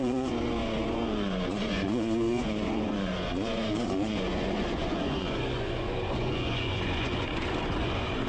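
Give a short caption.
2023 KTM 300 SX's single-cylinder two-stroke engine being ridden, its revs rising and falling in quick surges as the throttle is worked.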